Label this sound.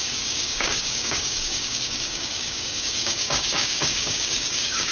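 charcoal on paper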